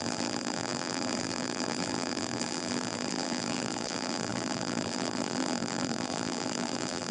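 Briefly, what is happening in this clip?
Air-blown forge fire: a steady rushing roar with a faint high whine and a few sharp ticks from sparking coals, as a blade is heated toward red heat for hardening.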